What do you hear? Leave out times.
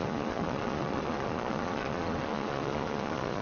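Narrow-gauge forest railway train running steadily: the diesel locomotive's engine drone over wheel and rail noise, with a few faint clicks.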